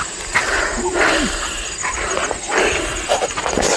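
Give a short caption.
Footsteps crunching on a gravel track at an unhurried walking pace.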